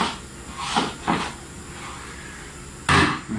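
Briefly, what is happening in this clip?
Handling noises as a container of wine must is covered over: several short rustles and scrapes.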